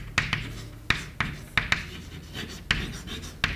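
Chalk writing on a chalkboard: an irregular run of sharp taps, each trailing into a short scratchy stroke, as letters are written, about two to three strokes a second.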